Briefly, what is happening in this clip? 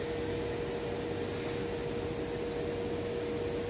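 CNC router spindle driving a sanding wheel across a board's surface: a loud, steady machine noise with a constant whine.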